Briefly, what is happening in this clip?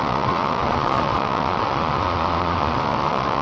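Steady, loud machinery noise of a steel melting shop during tapping of molten steel from an LD converter.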